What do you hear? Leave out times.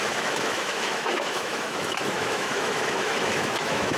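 Toyota vehicle driving slowly over a rough dirt track, heard from inside the cab: a steady engine hum under road and gravel rumble. A few sharp knocks and rattles come as it jolts over bumps.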